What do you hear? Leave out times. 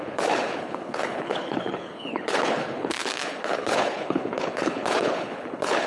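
Many fireworks and firecrackers going off: a continuous, irregular run of bangs and crackling pops.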